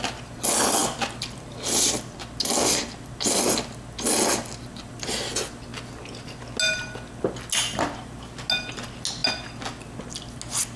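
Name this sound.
slurping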